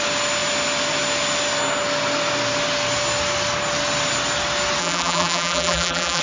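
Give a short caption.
Vacuum cleaner running steadily with a constant whine.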